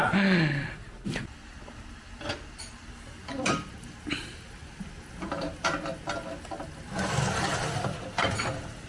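A laugh trails off at the start, then metal clanks and knocks from the oven door of a wood-burning cooking stove being worked open with a cloth, the loudest about a third of the way in.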